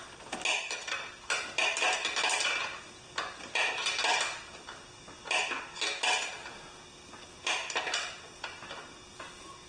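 Sharp metallic clinks and taps of a hand tool against the pressure washer's small engine, about fifteen at uneven intervals, some with a brief ring.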